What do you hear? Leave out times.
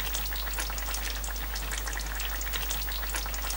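Vegetables with coconut cream sizzling and bubbling in a frying pan: a steady fine crackle, with a low steady hum underneath.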